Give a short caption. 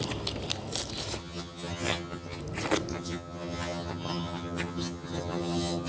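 Close-miked eating sounds from a dhido and chicken mukbang: chewing, with irregular wet mouth clicks and scattered crunches.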